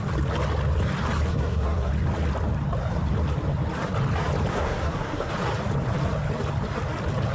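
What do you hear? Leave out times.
Wind buffeting the microphone in irregular gusts over a low, steady rumble of harbour water ambience, with the audio played back sped up.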